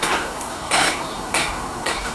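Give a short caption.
A handful of soft, irregularly spaced clicks and knocks as an SMK XS36 air rifle is handled and brought up to aim, just before the shot.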